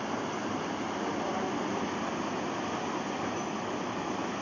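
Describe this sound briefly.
Waterfall and whitewater in a narrow gorge rushing steadily.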